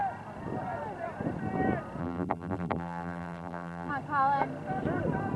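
Players' and spectators' voices calling and shouting across an open lacrosse field, at a distance, with a couple of sharp clacks about halfway through.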